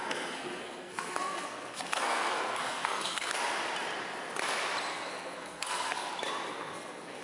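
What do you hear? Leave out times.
Badminton doubles rally.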